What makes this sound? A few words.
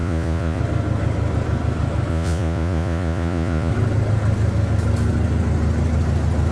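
diesel locomotive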